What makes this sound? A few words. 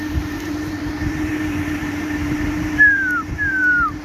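animal call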